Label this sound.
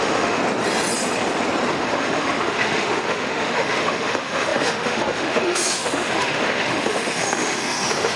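passenger train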